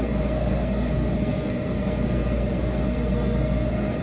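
Steady room tone of a classroom: an even mechanical hum with a faint, high, steady tone running through it.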